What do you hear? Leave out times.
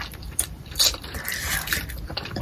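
Two people eating tilapia stewed in coconut milk with rice by hand, close to the microphone: wet chewing and lip smacking, with a steady run of irregular sharp clicks and a few louder smacks.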